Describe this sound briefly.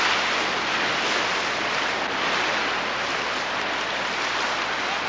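Steady rushing of ocean waves and wind, with no clear rhythm, over a faint steady low hum.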